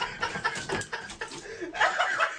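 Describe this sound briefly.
People chuckling and laughing softly.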